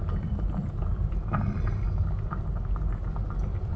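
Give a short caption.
A pot of soup boiling hard on a gas burner, a steady bubbling.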